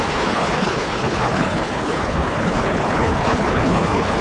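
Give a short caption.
Small sea waves breaking and their foamy wash running up and back over the sand, with wind buffeting the microphone.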